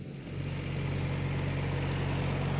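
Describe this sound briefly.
Engine of a ride-on miniature train running steadily, with wheels on the rails, as it travels along the track.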